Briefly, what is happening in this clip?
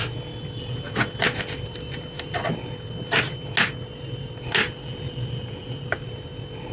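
Kitchen knife chopping tomatoes on a wooden cutting board.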